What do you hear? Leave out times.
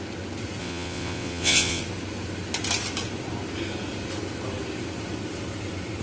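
Kitchen utensils clinking: a steel tea strainer and pan knocking against ceramic mugs as strained tea is handled and set down. There are a few sharp clinks.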